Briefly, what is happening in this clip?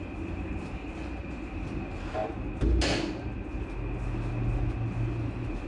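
Latex balloons being handled and pushed into place.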